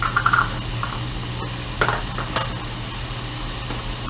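Metal measuring spoons clinking and a plastic spice-jar cap being opened: a brief rattle early on, then two sharp clicks about two seconds in, over a steady low hum.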